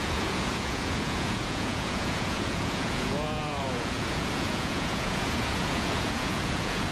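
A large waterfall heard from right at its lip: river water pouring over the rock edge and dropping into the gorge, a loud, steady rush of water.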